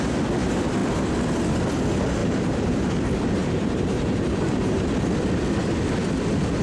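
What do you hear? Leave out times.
Freight train's covered hopper cars rolling past: a steady, loud rumble of steel wheels on the rails with a running clickety-clack as the wheels cross rail joints.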